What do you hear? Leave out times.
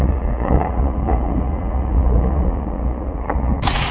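Wind buffeting the microphone of a downhill mountain biker's action camera at high speed, mixed with the hiss of tyres on snow.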